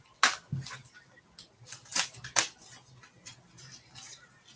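Sports cards and plastic card holders being handled: a scatter of short, sharp clicks and snaps, irregular and at times several within a second.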